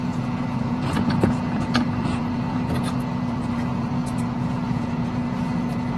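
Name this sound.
hum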